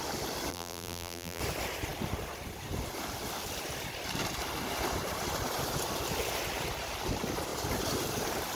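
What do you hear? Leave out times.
Small waves breaking and washing up over the water's edge, a steady churn of surf with occasional sharp splashes. Wind buffets the microphone underneath.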